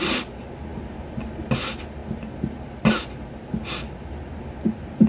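A man's sharp, noisy breaths through nose or mouth, four of them a second or so apart, with small knocks and rustles between.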